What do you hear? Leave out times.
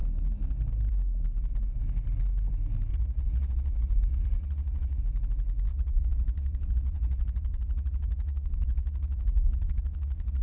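ATV engine idling steadily, heard close up from a camera on the machine's own front rack: a deep, even rumble.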